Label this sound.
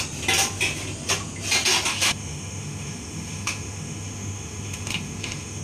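spoon on plate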